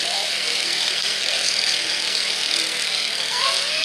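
Steady outdoor hiss across the slope with a faint low hum, and a few faint distant voices of spectators.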